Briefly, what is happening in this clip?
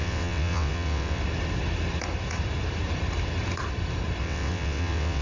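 Steady low electrical hum from wiretap listening equipment, with faint, irregular clicks scattered throughout.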